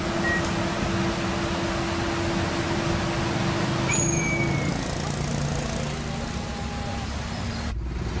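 Komatsu PC200-8 crawler excavator travelling on asphalt: its six-cylinder diesel running steadily under the clatter of steel tracks on the road. A brief high squeal about four seconds in, and the steady engine note falls away about a second later.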